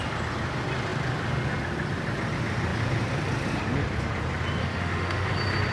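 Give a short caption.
Street traffic: a steady rumble and hiss of passing road vehicles.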